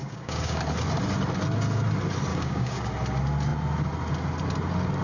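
Cabin noise of an off-road vehicle driving on a snowy track: steady low engine and drivetrain hum with road noise, which jumps abruptly louder less than half a second in.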